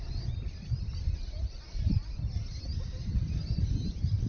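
Wind buffeting the microphone in an uneven low rumble, with small birds chirping high in the background.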